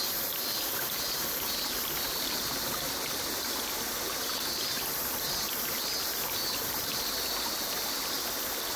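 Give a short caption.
Small forest waterfall splashing steadily into a pool. Insects call above it in rapid, evenly repeated pulses that swell and fade in spells.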